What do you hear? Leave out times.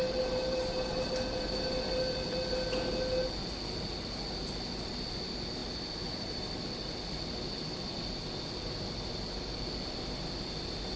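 MTR East Rail Line SP1900 (IKK-train) electric train pulling out of the station, its traction motors whining upward in pitch as it picks up speed.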